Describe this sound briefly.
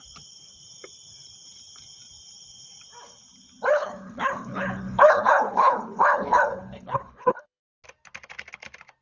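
Crickets chirring steadily.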